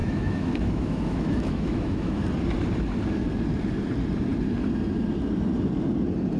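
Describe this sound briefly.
Steady low rumble inside the cabin of a Boeing 757 rolling out along the runway after landing, with engine and airflow noise heard through the fuselage.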